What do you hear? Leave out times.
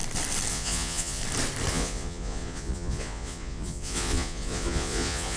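Clear plastic packing wrap crinkling and rustling as it is handled and pulled open inside a cardboard shipping box.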